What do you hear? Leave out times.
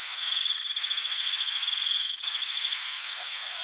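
Insects calling in a steady, repeating pattern.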